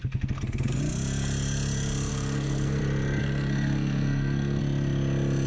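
ATV engine chugging at low revs, then revved up about half a second in and held at steady high revs.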